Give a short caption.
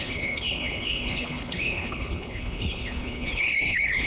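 Many small birds singing and chirping at once, a dense chorus of short high calls that swells and fades in clusters.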